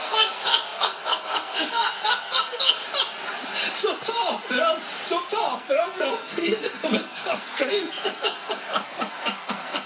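Men laughing hard, in rapid repeated fits.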